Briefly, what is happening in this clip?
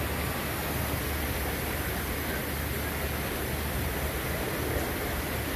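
Steady, even hiss of outdoor ambience with no distinct events.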